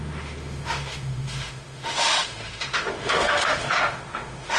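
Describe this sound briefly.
Scattered knocks, scrapes and rustles of handling as a 295-watt solar panel is tilted to a new angle toward the sun.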